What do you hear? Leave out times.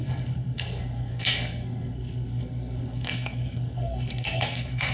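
Brass pressure-washer unloader and an adjustable wrench clicking and clinking in the hands as a taped adapter fitting is tightened. There are about eight sharp metallic clicks at irregular intervals over a steady low hum.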